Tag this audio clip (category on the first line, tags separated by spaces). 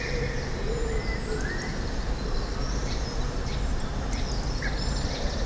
Soundscapes > Nature
alice-holt-forest artistic-intervention field-recording modified-soundscape nature phenological-recording raspberry-pi weather-data